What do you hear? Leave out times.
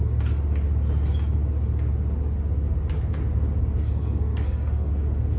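Steady low room hum, with a few faint short clicks and rustles from hands working the patient's feet and legs on a padded treatment table.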